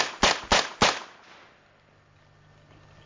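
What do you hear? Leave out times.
Rifle gunfire: a single shot with a fading echo.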